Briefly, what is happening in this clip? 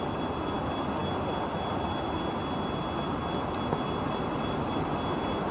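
2ES4K 'Donchak' twin-section DC electric locomotive moving off slowly with a freight train: a steady rumble and hum with a thin high whine, growing slowly louder as it draws closer.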